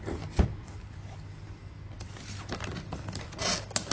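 Handling of a cardboard gift box with a clear plastic window: a single knock about half a second in, then faint scraping and crinkling of cardboard and plastic that picks up near the end as it is opened.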